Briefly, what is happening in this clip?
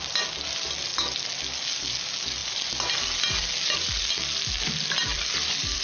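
Sliced onion, curry leaves and hot pepper sizzling steadily in hot oil in a stainless steel wok, stirred with a metal slotted spoon that clicks and scrapes against the pan now and then.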